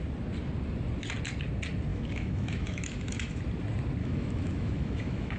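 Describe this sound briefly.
Metal poles of a folding camping chair frame being pulled apart and folded together by hand: irregular light clicks and clinks, a few sharper than the rest, over a steady low background rumble.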